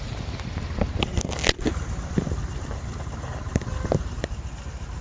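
Steady low rumble of vehicles on a flooded road, with scattered sharp clicks and a louder knock about one and a half seconds in.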